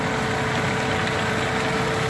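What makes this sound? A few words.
tractor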